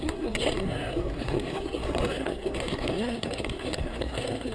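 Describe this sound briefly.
Mountain bike rolling over a rocky gravel track: tyres crunching on loose stones and the bike rattling, with frequent sharp clicks and knocks as it jolts over rocks.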